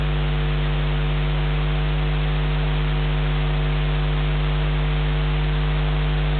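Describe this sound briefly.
Steady electrical mains hum with a faint hiss, a camera's audio pickup with nothing else plainly heard.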